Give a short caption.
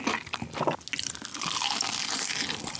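Close-miked crunching and chewing of BBQ Golden Olive fried chicken: the crisp fried crust crackles with each bite, in a dense run of crunches with louder clusters as fresh bites are taken.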